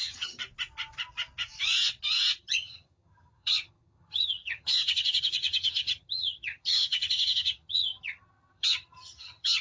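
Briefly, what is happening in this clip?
Long-tailed shrike singing: a fast, varied run of short chirps and whistled notes, broken several times by scratchy chattering passages.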